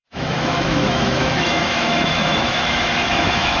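A split-second dropout to silence at an edit, then steady background noise with a low rumble and a few faint steady tones, without speech.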